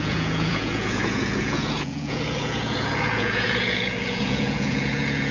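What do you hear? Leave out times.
Heavy machinery's diesel engine running steadily.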